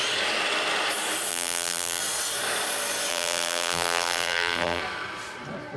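Makita sliding compound miter saw starting up with a quick rising whine and cutting through a wooden board. The saw runs loud and steady for about five seconds, then winds down near the end.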